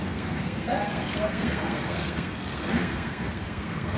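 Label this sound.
dirt bike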